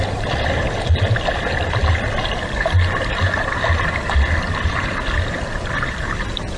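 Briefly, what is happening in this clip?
Water sounds picked up by a snorkeller's camera in the sea: a muffled low rumble and sloshing, with a few sharp knocks.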